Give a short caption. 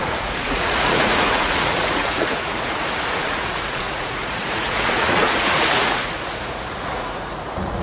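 Small sea waves washing up onto a sandy beach and drawing back.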